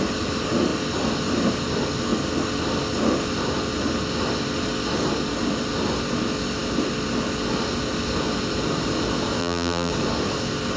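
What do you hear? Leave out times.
Electric pressure washer running steadily: the pump motor hums under the hiss of the water jet from the lance.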